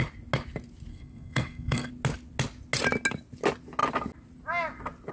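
Sharp wooden knocks in quick runs of about three a second: firewood being split into kindling, with a hatchet or a knife batoned through it. From about four and a half seconds in come a few short squeaky calls that rise and fall.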